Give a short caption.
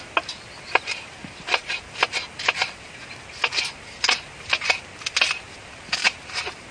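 Knife chopping vegetables against a plate.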